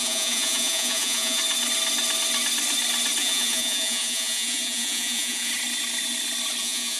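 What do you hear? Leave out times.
Small benchtop band saw running at speed, a steady motor hum with a high hiss, as its narrow blade cuts a long, gentle curve through a pine board.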